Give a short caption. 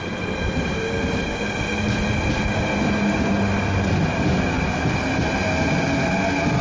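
Electric multiple-unit train pulling away and accelerating. Its traction motors whine in tones that slowly rise in pitch, over steady high tones and the rumble of wheels on the rails, growing louder throughout.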